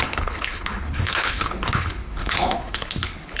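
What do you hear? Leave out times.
Plastic wrapping of a packet of sliced meat crinkling and tearing as it is pulled open by hand, with irregular crackles and clicks as the slices are peeled apart.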